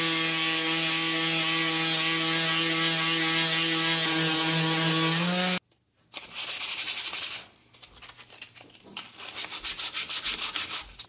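Small electric detail sander running steadily on maple, a motor hum with sanding hiss, cutting off abruptly about six seconds in. After it, a wooden car-body piece is rubbed back and forth by hand in quick, rhythmic scraping strokes, in two runs.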